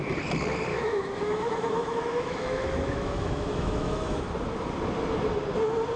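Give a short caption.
Electric go-kart motor whining from on board. Its pitch climbs as the kart accelerates and drops back into each corner, again and again, over a steady low rumble.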